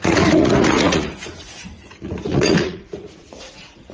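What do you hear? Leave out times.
Plastic broom and dustpan clattering and scraping on a tiled floor as a cat grabs and wrestles with them, in a run of knocks and scrapes.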